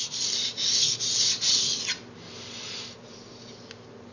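Blue-steel nakiri blade ground on a coarse 320-grit Nubatama Bamboo waterstone, a rhythmic scraping of quick back-and-forth strokes that stops about two seconds in.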